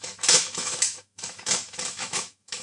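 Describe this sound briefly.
Clear plastic parts bag crinkling and crackling as it is cut open with a knife and pulled apart by hand.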